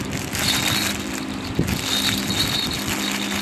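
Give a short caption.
Clear plastic packaging rustling and crinkling as a bagged plastic baby rattle is handled and shaken, with faint rattling from the beads inside its hollow balls. A steady low hum runs underneath.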